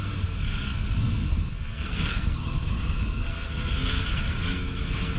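Onboard sound of a 1989 Suzuki RM125's two-stroke single-cylinder engine running hard as the bike is ridden along a dirt straight, its pitch shifting up and down with the throttle.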